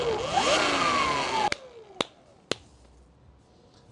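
Electric dirt bike's mid-drive motor and chain spinning the lifted rear wheel: a whine that dips, climbs and falls again with the throttle, just after encoder calibration. It cuts off about two seconds in, followed by three sharp clicks about half a second apart.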